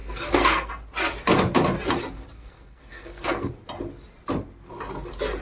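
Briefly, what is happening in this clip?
Plastic clicks, knocks and rubbing as the PC power supply's 24-pin motherboard connector and its cable bundle are handled and pushed into the motherboard socket.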